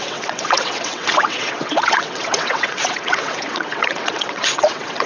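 Beavers moving in shallow water at the edge of their mud lodge: small splashes and trickling water, with scattered faint clicks and a few short high chirps.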